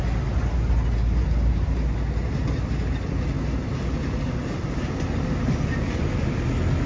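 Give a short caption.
Road traffic with heavy vehicles: a deep engine rumble over tyre and road noise, swelling as trucks or buses pass several times.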